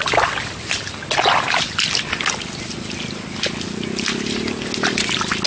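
Footsteps squelching and splashing through mud and shallow water, an uneven run of wet slaps and clicks a few times a second.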